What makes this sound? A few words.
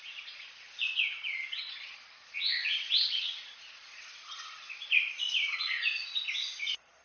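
songbird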